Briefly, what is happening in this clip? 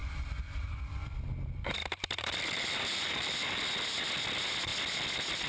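Low rush of wind and road noise from a camera on the front bumper of a Nissan Skyline GT-R R33 driven flat out.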